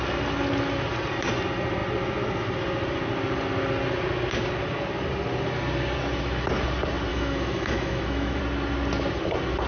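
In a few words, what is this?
hammer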